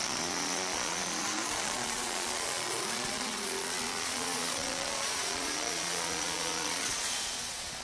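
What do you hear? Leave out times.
Steve Morris Engines' quad-turbo V16 running hard.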